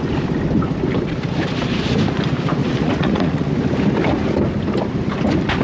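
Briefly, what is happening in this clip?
Inflatable dinghy with its outboard motor running low as it comes alongside a wooden dock, under wind rumble on the microphone.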